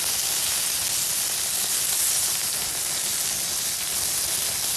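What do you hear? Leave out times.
Pork sizzling on a hot stone over a wood fire, a steady hiss.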